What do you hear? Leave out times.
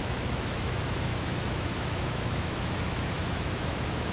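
Steady, even hiss with a low hum underneath, unchanged throughout and with no other sound: the background noise of an old analogue video recording.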